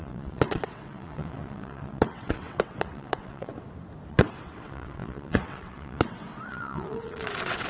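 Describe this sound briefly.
Aerial fireworks shells bursting: about a dozen sharp bangs at uneven intervals.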